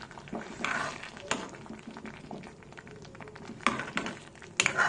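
Butter chicken gravy simmering in a pan while a spoon stirs it. There are a few short scrapes and clicks of the spoon against the pan, about half a second in and again around three and a half to four and a half seconds in.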